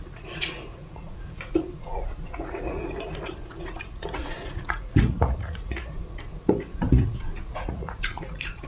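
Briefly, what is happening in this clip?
Close-up chewing and wet mouth sounds of a person eating soft food, with many small clicks.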